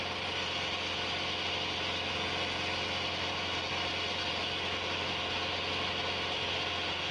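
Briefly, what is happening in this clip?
Tow-behind wood chipper's engine running steadily at full power while the machine is jammed with a tree, so no wood is being chipped.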